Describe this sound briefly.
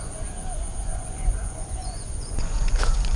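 Outdoor ambience: a steady high-pitched insect drone, birds calling with a repeated warbling call and short chirps, over a low rumble.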